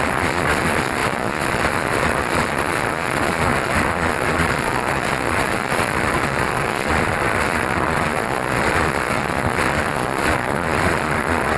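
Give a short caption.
Radio-controlled airplane in flight, heard from a camera mounted on it: a steady, loud rushing of airflow and propeller noise with no clear pitch.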